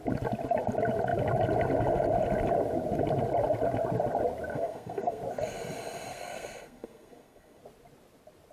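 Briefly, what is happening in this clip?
Scuba diver's breath through a regulator underwater.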